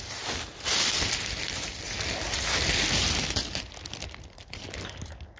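Clear plastic sheeting crinkling as it is handled and pushed aside. The rustle starts about half a second in and lasts a little under three seconds.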